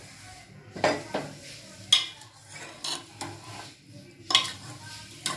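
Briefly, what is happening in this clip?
A metal ladle stirring thick brinjal curry in an open pressure cooker, scraping against the pot's sides and bottom in several separate strokes.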